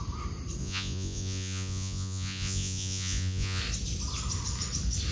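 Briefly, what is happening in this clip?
Outdoor ambience.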